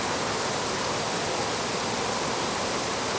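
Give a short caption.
Steady rush of fast-flowing river water.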